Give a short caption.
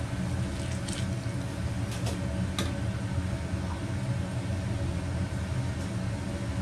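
Steady low rumble of a restaurant gas wok range running under the wok.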